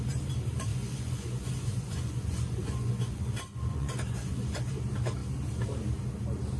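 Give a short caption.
Yakisoba noodles sizzling on a hot steel teppan griddle while two metal spatulas scrape, toss and chop them, clacking sharply against the plate at irregular moments, over a steady low hum.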